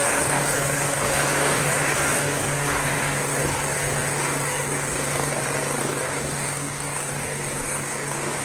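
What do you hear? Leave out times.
Air ambulance helicopter taking off and climbing away.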